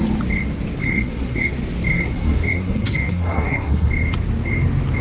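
A cricket chirping steadily outdoors at night, about two short chirps a second, over a low rumble.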